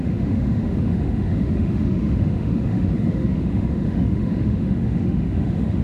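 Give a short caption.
Steady cabin noise of an Airbus A321-200 airliner descending on approach: a low rumble with a faint, steady high whine running through it.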